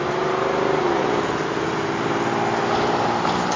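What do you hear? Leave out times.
Engine running steadily.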